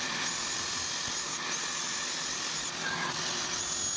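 Cordless drill boring into the wooden sleepers of a scale-model railway track, its high motor whine breaking off and starting again a couple of times. Under it runs a steady rushing noise from a vacuum nozzle held at the bit to pick up the dust.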